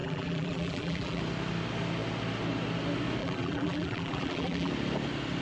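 Motorcycle engine running at a steady cruising speed, with wind and road noise.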